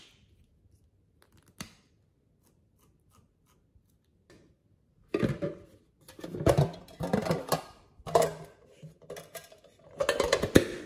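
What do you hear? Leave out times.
Small plastic clay piping tubes handled and their caps worked open: two long bursts of clicking and rattling plastic, with scattered single clicks between.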